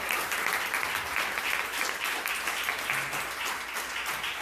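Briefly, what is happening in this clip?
Cinema audience applauding, many hands clapping at once.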